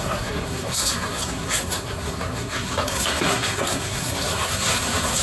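Hands rubbing shampoo lather through a wet dog's fur: a soft, steady scrubbing, with a couple of brief squeaky sounds, once near the start and again about three seconds in.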